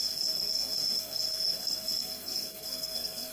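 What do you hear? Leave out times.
Mediterranean field crickets chirping: a steady, high, finely pulsed trill.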